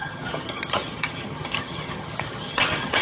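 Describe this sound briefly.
Wooden chair parts and a metal bar clamp handled during reassembly: scattered light knocks.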